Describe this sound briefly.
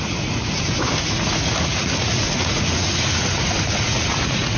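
Ground fountain firework spraying sparks.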